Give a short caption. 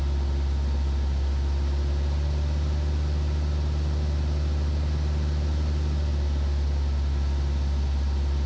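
Steady drone of a Van's RV-7's piston engine and propeller, heard from inside the cockpit in flight.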